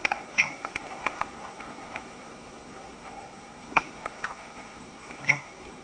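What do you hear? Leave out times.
Folded paper rustling and crackling as origami units are handled and pressed together, with a few sharp clicks.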